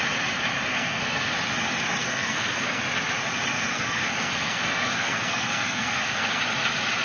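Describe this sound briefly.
World corn combine harvester (102 HP) running steadily while harvesting corn, its engine and threshing machinery giving an even, unbroken noise.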